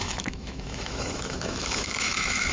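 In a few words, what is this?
plastic bag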